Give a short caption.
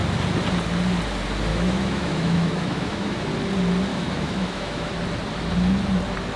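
Jeep Gladiator's engine running at low speed, its pitch rising and falling again and again with the throttle, over a steady hiss.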